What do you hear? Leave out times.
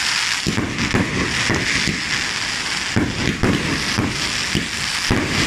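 Aerial fireworks display.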